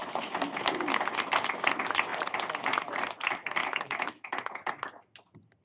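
A roomful of people applauding, dying away about four and a half seconds in.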